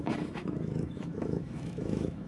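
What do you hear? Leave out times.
Mother cat purring steadily close by.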